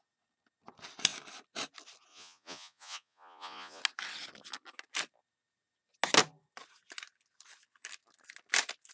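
A plastic blister pack of trading cards being opened by hand: irregular crackling, scraping and tearing of stiff plastic, with a loud sharp click about six seconds in.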